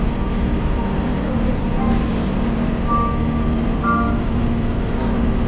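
Steady low room hum and background noise, with a few short, faint high beeping tones.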